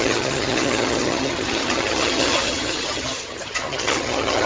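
Steady hiss of food cooking on the stove, with chicken frying in a pan and pasta boiling in a pot, and a short clatter near the end.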